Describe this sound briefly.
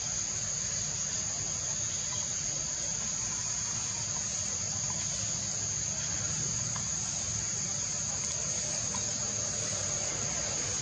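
A steady high-pitched drone of insects, such as cicadas or crickets, over a constant low rumble.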